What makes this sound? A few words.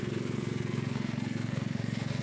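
engine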